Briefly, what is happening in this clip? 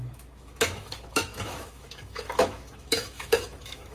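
Metal ladle stirring mutton pieces through thick ground masala paste in a steel pot, knocking and scraping against the pot's sides several times at irregular intervals.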